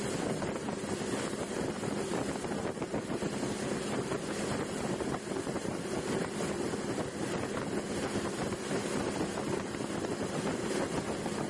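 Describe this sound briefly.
Motorboat engine running steadily with the boat under way, a constant drone, with wind buffeting the microphone.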